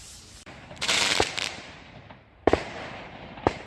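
Homemade firework going off: a short rushing hiss with cracks about a second in, then three sharp bangs, the last two in quick succession near the end.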